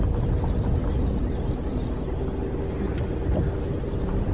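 Low, steady rumble of a car's engine and road noise heard inside the cabin while driving slowly, with a faint steady hum and a few light ticks.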